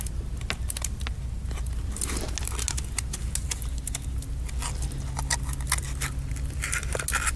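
A knife blade scraping and clicking against a scallop shell as the shell is prised open to take off the top half: an irregular run of sharp clicks and short scrapes.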